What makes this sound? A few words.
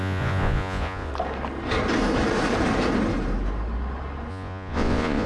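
excavator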